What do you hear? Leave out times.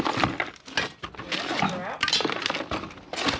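Papers and small items being rummaged through in a cardboard box: a busy run of rustling, crinkling and light knocks.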